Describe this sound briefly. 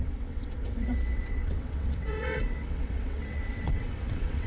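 Car engine idling while the car stands still, heard from inside the cabin as a steady low rumble.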